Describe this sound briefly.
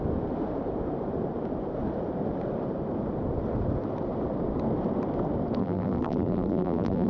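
Water of the Bâlea waterfall, a tall stepped cascade, rushing steadily down the rocks as an even hiss.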